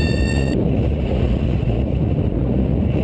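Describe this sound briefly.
Wind rushing over the microphone of a paraglider in flight, a steady noise throughout.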